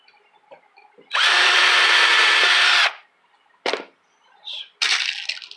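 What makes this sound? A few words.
cordless drill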